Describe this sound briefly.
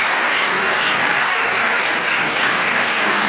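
A roomful of people applauding: dense, steady clapping that breaks out all at once and holds at a loud level.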